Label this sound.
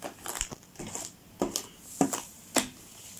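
slime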